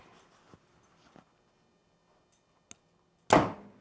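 Bowtech Eva Shockey Gen 3 compound bow shot at 50 lb with a 350-grain arrow: a faint click, then a sharp shot about three and a half seconds in that dies away within half a second.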